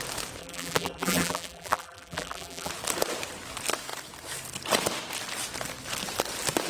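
Cardboard parcel wrapped in packing tape being cut and torn open by hand: irregular crinkling and crackling with sharp ripping snaps.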